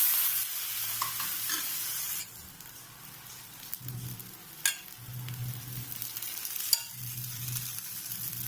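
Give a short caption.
Rava dosa batter hitting a very hot dosa griddle.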